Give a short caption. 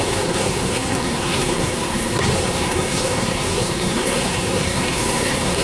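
Yeast-dough donuts deep-frying in hot oil, a faint steady bubbling sizzle.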